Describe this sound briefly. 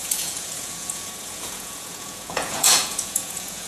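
A kefta patty frying in hot oil in a nonstick pan, sizzling steadily, while a slotted metal spatula turns and lifts it, scraping the pan a few times.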